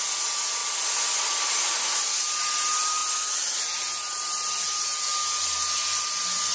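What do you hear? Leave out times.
Electric ULV fogger's blower motor running with a steady whine and hiss.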